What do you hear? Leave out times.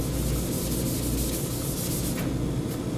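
Soft rubbing on a whiteboard as drawn marker lines are wiped off, over a low steady room hum.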